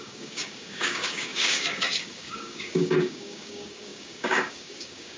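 Mahogany boards handled on a wooden workbench: brushing and sliding of wood on wood, then a board set down with a knock about two and a half seconds in, and a brief scrape near the end.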